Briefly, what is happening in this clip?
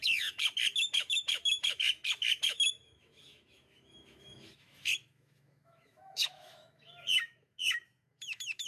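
Javan myna calling.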